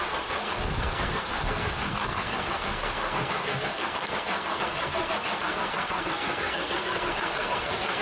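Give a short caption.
Steam locomotive working towards the listener, its exhaust beating in a fast, even chuff that grows louder as it nears.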